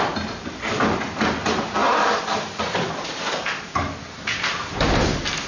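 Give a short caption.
Kitchen cupboard doors and drawers being opened and shut, with several sharp knocks and clatters of things being taken out.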